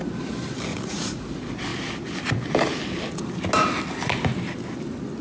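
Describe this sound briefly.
Hands working soft dough in a plastic mixing bowl on a countertop: faint rubbing and handling.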